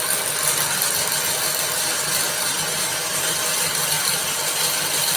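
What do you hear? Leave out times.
Coconut-fibre (coir) spinning machine running: a steady, loud mechanical drone from its drive, belts and spinning spindles.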